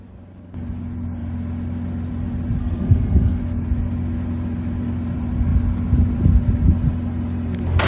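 A car engine idling with a steady low hum, with a few light clicks. Near the end a sudden loud crunch as the car's tyre rolls onto the already broken plastic toy.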